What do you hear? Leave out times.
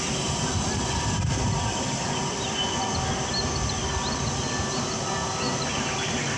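Steady hum of insects.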